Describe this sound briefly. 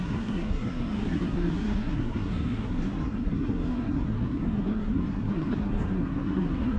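Wind rushing over the microphone and road rumble during a bicycle ride along a street.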